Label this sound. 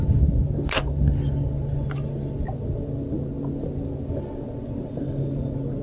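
trolling motor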